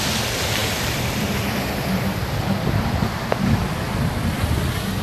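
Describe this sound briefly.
Wind buffeting the microphone, an irregular low rumble over a steady rushing noise.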